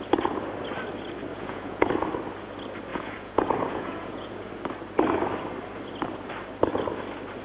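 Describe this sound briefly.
Tennis rally on a clay court.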